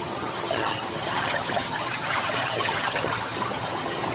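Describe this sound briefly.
Shallow sea water splashing and trickling as a child wades, in irregular small splashes.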